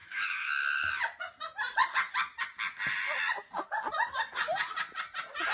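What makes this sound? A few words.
laughter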